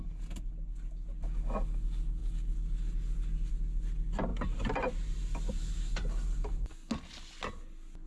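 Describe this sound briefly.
Dishes being rinsed at a small camper-van sink: running water over a steady low motor hum, with ceramic bowls and utensils clinking.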